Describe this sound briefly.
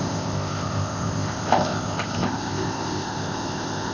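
Crawler excavator's diesel engine running steadily with a low hum.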